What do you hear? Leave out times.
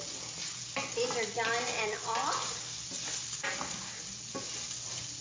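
Sliced link sausage sizzling in a cast-iron skillet with a steady high hiss, while a spatula stirs it, knocking and scraping against the pan.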